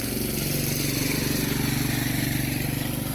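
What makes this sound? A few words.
motorcycle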